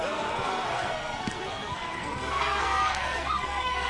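A group of young men shouting and yelling at once as they run, with no clear words.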